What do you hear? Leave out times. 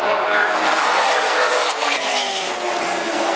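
A field of late model stock car V8 engines racing on an oval track, loud throughout. The engine notes swell and sweep up and down in pitch over and over as the pack comes around and passes.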